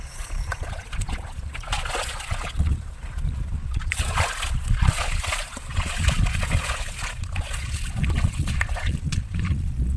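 Wind rumbling on the microphone, with irregular rustling and wet steps as bare feet walk through grass along a muddy, wet path.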